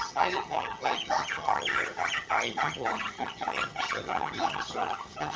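Guinea pigs squeaking in a fast, continuous run of short calls, about five a second, amid a mating chase.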